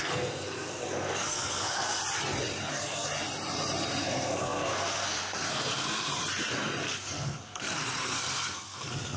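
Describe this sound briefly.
Carpet extraction machine running steadily, its vacuum hissing as a stair wand is worked over stair carpet.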